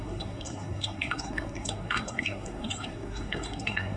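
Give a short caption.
Quick, irregular water drips and bubbles over a steady low hum.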